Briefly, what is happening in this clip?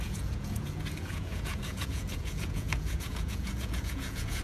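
Hand wet-sanding of an aluminum wheel rim with 240-grit sandpaper and water: continuous scratchy rubbing strokes that smooth the surface so the paint will stick. A steady low hum runs underneath.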